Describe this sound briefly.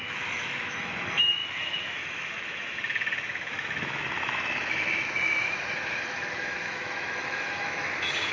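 Road traffic heard from a moving vehicle: steady engine and road noise, with many short horn toots of different pitches from the surrounding vehicles.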